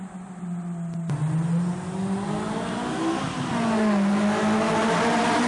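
Honda S2000 four-cylinder engine breathing through a J's Racing FX-PRO 70RS full-titanium exhaust, under full-throttle acceleration inside a road tunnel. The note climbs, drops briefly just past the middle as at a gear change, then climbs again.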